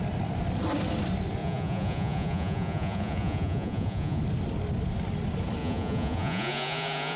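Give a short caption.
Injected Fiat altered drag car's engine: a loud, rough rumble at the starting line.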